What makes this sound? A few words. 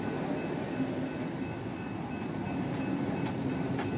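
steam train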